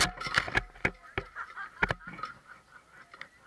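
A quick run of loud, sharp impacts close by, about half a dozen in the first two and a half seconds, the first and loudest just after the start, over voices calling out at a baseball game.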